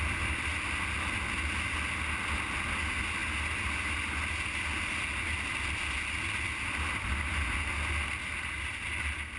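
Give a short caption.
Wind rushing over the microphone of a camera moving along an asphalt road, with a low road rumble beneath.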